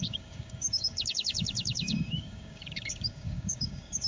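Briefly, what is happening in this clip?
Several small songbirds chirping and singing.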